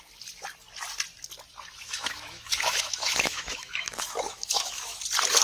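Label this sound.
water splashing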